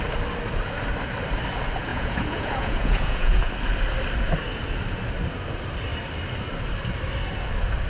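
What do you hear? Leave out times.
Indoor water-park din.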